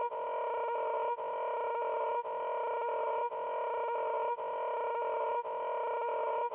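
A steady buzzing tone with overtones, repeating as a loop with a brief dip about once a second.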